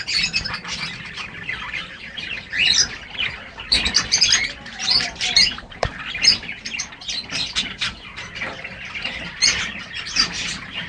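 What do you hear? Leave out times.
Lovebirds chattering with shrill chirps and squawks, many birds calling over one another.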